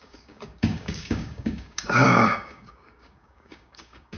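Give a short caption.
A man breathing hard through the burn of a Carolina Reaper pepper.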